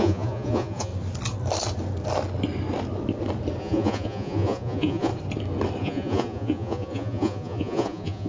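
Close-miked crunching and chewing of crisp fried samosa pastry: two loud crunches about one and a half seconds in, then steady chewing with many small clicks.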